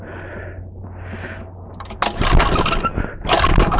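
Recoil starter of a 79cc mini-bike engine being yanked repeatedly from about two seconds in, loud rattling pulls roughly once a second, as the engine fails to restart because it has run out of gas. Before the pulls there is a faint low hum.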